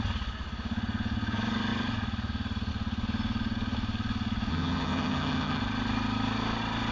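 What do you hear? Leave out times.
ATV engine running as the four-wheeler is ridden along a dirt trail, the throttle easing off and coming back on several times.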